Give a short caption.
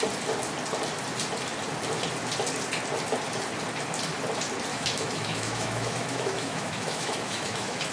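Steady rain falling, an even hiss with the sharp ticks of single drops striking scattered through it.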